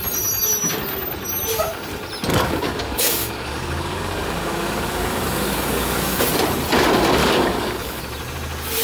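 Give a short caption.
Refurbished 2009 Autocar dual-axle garbage truck with an automated side-loading arm at work: engine running with air-brake hiss, and several loud bangs as the arm lifts a trash cart, tips it into the hopper and sets it back down.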